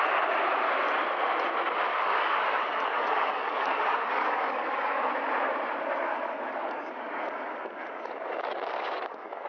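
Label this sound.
jet aircraft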